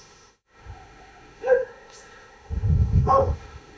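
A dog barks twice, a short bark near the middle and another about a second and a half later, over a low rumble.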